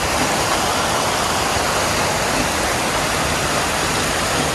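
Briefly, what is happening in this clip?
Steady rain falling: an even hiss that does not let up.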